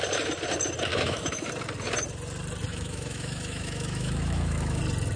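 Small motorcycle's engine labouring up a steep, rocky hill road. For the first two seconds the bike rattles and clatters over the broken surface, then the engine settles into a steady low hum that swells near the end.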